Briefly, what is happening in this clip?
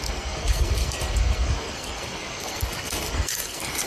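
Light, scattered clicks and jingles of fishing tackle being handled: a lure's hooks and a baitcasting rod and reel.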